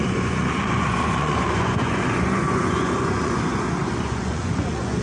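Street traffic ambience: vehicle engines running steadily, with a single sharp click about one and a half seconds in.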